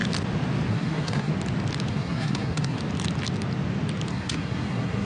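Thin plastic snack wrapper crinkling with sharp crackles as a piece of crispy chocolate mille-feuille wafer is unwrapped and bitten into, over a steady low wind rumble on the microphone.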